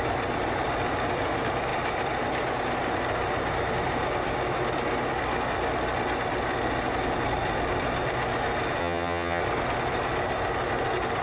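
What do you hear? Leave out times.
Horizontal boring machine's engine running steadily under load, turning the drill rod as a back reamer bores through a concrete block.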